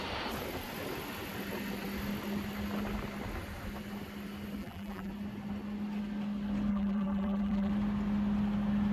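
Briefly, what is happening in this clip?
2011 Case IH Magnum 340 tractor's six-cylinder diesel engine idling, a steady hum with one strong constant pitch.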